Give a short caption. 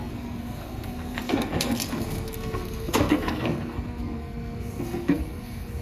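Tata Hitachi Shinrai backhoe loader's diesel engine running steadily while the backhoe bucket digs and tears at brush.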